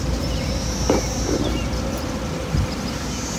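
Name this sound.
insects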